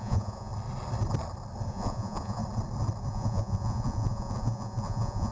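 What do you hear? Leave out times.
SK Modified race car engines heard loud and close from an in-car camera mic.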